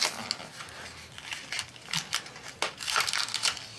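Small plastic bead packet crinkling and tearing as it is worked open by hand, with scattered small clicks and crackles.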